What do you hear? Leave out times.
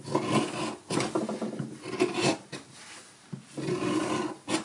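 A curved carving blade cutting out the bowl of a wooden spoon.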